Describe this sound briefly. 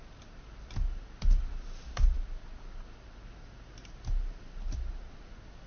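Computer keyboard and mouse clicks used for cutting and pasting text: scattered sharp clicks with a few heavier taps that thud through the desk.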